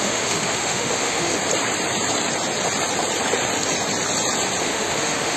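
Shallow river water rushing over rocks in small rapids: a steady, even rush of flowing water.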